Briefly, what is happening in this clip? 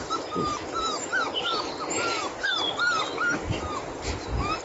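Young puppies whimpering.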